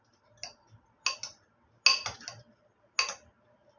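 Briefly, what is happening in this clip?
Metal spoon clinking against a ceramic cereal bowl while eating cornflakes and milk: about a dozen sharp, irregular clinks, some in quick pairs.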